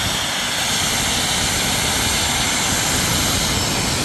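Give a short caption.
Bulleid Battle of Britain class three-cylinder steam locomotive departing.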